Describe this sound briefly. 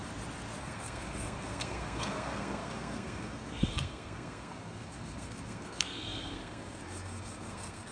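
Hand work on a small plastic phone: sharp clicks as the housing parts are pressed and snapped together, and runs of quick scratchy strokes as a toothbrush scrubs the plastic, over a low steady hum.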